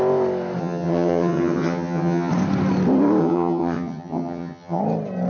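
Toyota Hilux desert rally truck's engine revving hard, its pitch dropping and climbing again several times as it drives over the dunes.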